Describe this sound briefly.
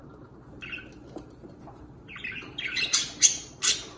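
Pet budgerigars in a cage chirping and fluttering in irregular bursts.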